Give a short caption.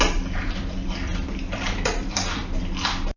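Chewing a small whole crab shell and all, the hard shell crunching between the teeth in a quick, irregular run of crisp crunches.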